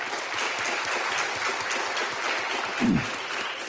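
A congregation clapping steadily in applause, with one short vocal call rising over it about three seconds in.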